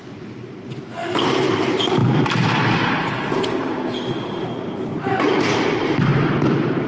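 Tennis balls struck by rackets and bouncing on an indoor hard court during a practice rally: several sharp hits about a second apart, ringing in a large hall, over the chatter of onlookers.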